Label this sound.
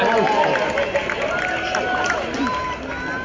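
voices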